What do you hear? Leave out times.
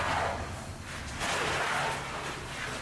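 Wet concrete being scraped, scooped and tipped into foundation forms by hand.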